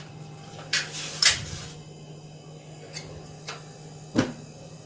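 A few sharp clicks and knocks from a steel idli cooker and gas stove being handled, the loudest about one and a half seconds in and again after four seconds, over a steady low hum.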